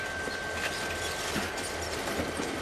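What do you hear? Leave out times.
EMD F-unit diesel locomotives leading a freight train pass close by with engines running.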